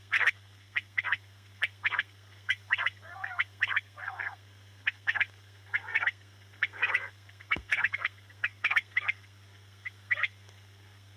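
Quail calling over and over: short, sharp call notes, often in twos and threes, with a few lower, rolling, gurgling notes between them. It is a quail call recording of the kind played to lure quail for hunting.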